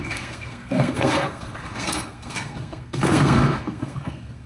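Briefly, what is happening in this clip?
Hands handling small tools and parts: scattered clicks, knocks and rustles as things are picked up and moved.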